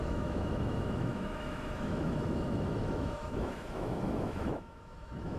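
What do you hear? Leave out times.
2023 Sur-Ron X electric dirt bike riding along a paved road: its electric drivetrain gives a steady whine under heavy wind rush on the microphone.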